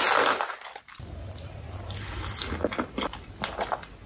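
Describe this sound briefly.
Close-miked eating sounds: loud crunching bites of toasted garlic bread and wet chewing of fettuccine alfredo.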